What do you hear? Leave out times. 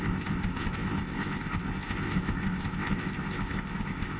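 Engine of a snow-plowing vehicle running steadily at an even pitch, with no clear revving or pauses.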